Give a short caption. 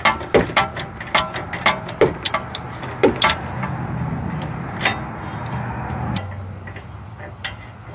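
Ratchet wrench clicking in irregular runs as the nut on the lower ball joint stud of a Toyota Tacoma is backed off, over a steady low hum.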